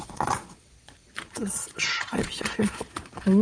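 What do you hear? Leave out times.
Paper and money handled on a tabletop: a small paper ticket crumpled, banknotes rustling, and scattered sharp taps and clinks of coins and objects set down.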